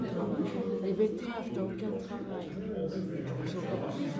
Mont-Saint-Guibert, Belgique - Comme chez vous
In a restaurant, called "comme chez vous", which means you're "like at home".